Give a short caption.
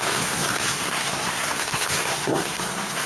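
Steady rain falling.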